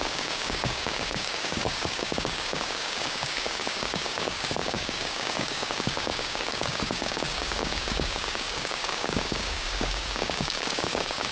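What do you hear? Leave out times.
Heavy rain falling steadily, with many single drops striking close by as distinct sharp ticks over the hiss of the downpour.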